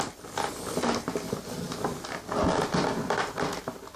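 Cardboard toy box being handled: scattered rustles and light taps as fingers press and move the packaging.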